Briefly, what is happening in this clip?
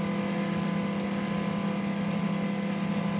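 Small engineer's lathe running steadily with a strong motor hum while its tool cuts a cam profile into a brass disc, the follower pin tracing a pattern.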